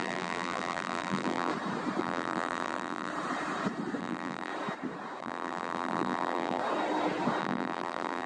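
Four jet engines of a UPS Boeing 747 freighter running at taxi power as it rolls along the taxiway: a steady jet rush with a faint high whine.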